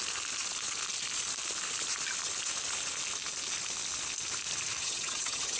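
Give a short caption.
A pot of water heating on a small camp stove, hissing steadily with scattered ticks and crackles as it comes toward the boil.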